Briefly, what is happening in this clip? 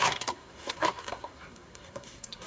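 Light clicks and knocks of a cassette deck's plastic front panel and mechanism being handled and shifted.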